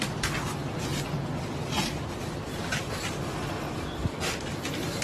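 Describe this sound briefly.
Small dogs' claws making light, irregular clicks and scratches on a wire crate lined with cardboard, over a faint, steady low hum.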